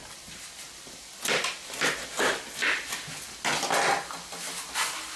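Kitchen knife cutting a red bell pepper on a cutting board: a run of about eight short, crisp strokes, roughly two a second, starting about one and a half seconds in.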